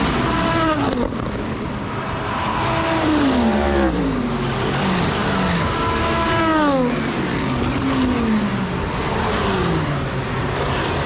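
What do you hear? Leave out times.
A close stream of race cars passing at speed one after another, each engine note dropping in pitch as it goes by, about a dozen pass-bys overlapping with little gap between them.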